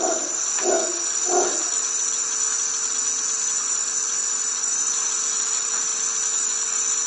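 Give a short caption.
Night-time tropical rainforest insect chorus, a steady high-pitched drone.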